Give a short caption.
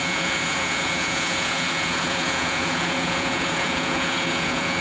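Airbus A400M Atlas's four TP400 turboprop engines and propellers running loud and steady on the ground, with a high whine over the drone.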